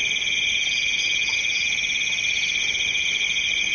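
Night chorus of insects such as crickets: several steady high-pitched trills layered together, one of them pulsing rapidly. The frogs that called earlier are not heard.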